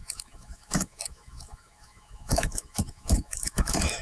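Computer keyboard typing: irregular keystroke clicks, a pause of about a second, then a quicker run of keystrokes in the second half.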